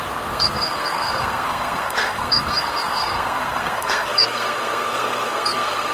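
Ground squirrel giving high, sharp alarm chirps: four calls a second or two apart, the first two trailing into a quick run of shorter notes, over a faint steady hum.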